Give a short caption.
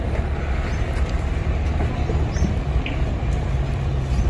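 Street ambience: a steady low rumble of road traffic, with a few faint scattered clicks and knocks.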